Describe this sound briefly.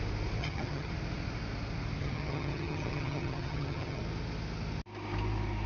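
JCB 3DX backhoe loader's diesel engine running steadily under load as the machine works through deep mud.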